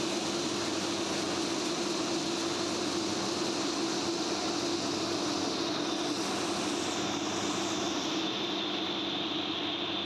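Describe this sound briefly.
Yanmar YH850 combine harvester running under load while harvesting rice: the steady noise of its engine and threshing machinery, with a constant hum and a faint high whine.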